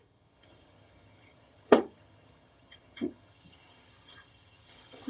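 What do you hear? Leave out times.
Metal bandsaw parts being handled and worked by hand at the wheel hub: a few separate sharp knocks.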